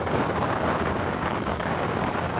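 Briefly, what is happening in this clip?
Steady loud rush of wind over the microphone of a motorcycle riding at speed, with the bike's engine running underneath.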